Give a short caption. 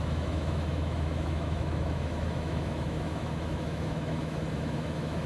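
Kubota combine harvester's diesel engine running steadily while it cuts flattened rice, a low steady hum that eases off slightly as the machine moves away.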